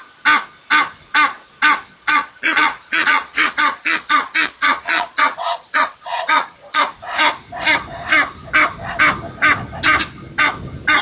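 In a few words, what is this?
goose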